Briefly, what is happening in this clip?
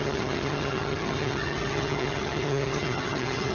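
CNC router spindle routing a door panel, a steady whine over the continuous noise of the cut.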